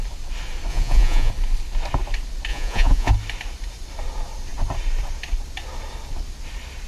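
Mountain bike riding a bumpy dirt singletrack: a steady low rumble of the ride, with the bike knocking and rattling sharply over roots and bumps several times, loudest a little over half a second in and again about two and a half seconds in. The rider's heavy breathing comes through faintly in the quieter stretches.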